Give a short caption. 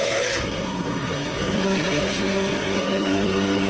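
Bench grinder's wheel grinding a small part pressed against it.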